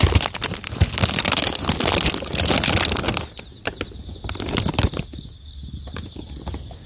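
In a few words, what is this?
rustling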